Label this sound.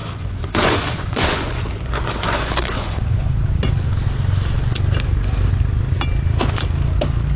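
knock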